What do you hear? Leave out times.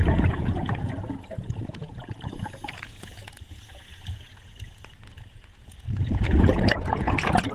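Underwater scuba diver breathing.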